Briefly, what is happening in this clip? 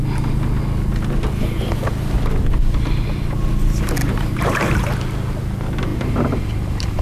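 Handling noise in a small fishing boat while a hooked northern pike is played at the side and the landing net is brought out.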